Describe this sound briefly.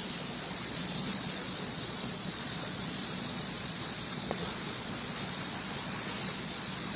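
Steady, high-pitched chorus of summer cicadas buzzing without a break.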